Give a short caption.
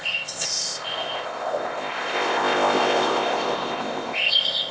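A soft surf-like rush of waves that swells and falls back.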